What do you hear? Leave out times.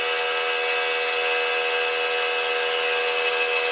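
Bridgeport-style milling machine's cutter taking a light cut along the edge of a metal plate as the table feeds it past, bringing the plate down to size.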